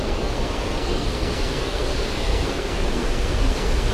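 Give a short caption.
Wind rushing through forest treetops in a steady whoosh.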